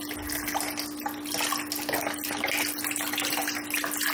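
Chicken broth pouring from a carton into a stock pot, splashing over raw chicken pieces, with a steady low hum underneath.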